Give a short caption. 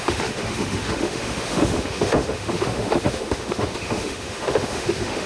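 Running noise of a moving train heard from inside a carriage: a steady rumble with an irregular clatter of wheels knocking over the rails.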